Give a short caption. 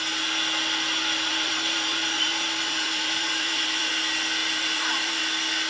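Corded electric hair clippers running steadily, a constant buzz with hiss that does not change.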